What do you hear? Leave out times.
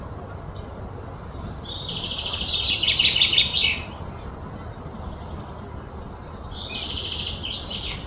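Outdoor ambience of high, rapid trilling calls.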